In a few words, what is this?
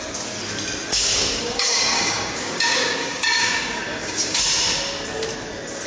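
barbell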